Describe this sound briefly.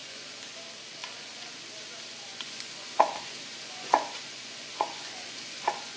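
Kitchen knife chopping a kielbasa into chunks on a cutting board.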